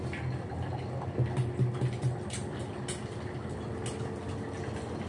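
An egg frying in hot oil in a frying pan: a steady sizzle with scattered sharp pops and crackles of spitting oil.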